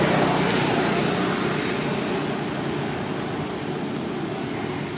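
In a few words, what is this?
background rumble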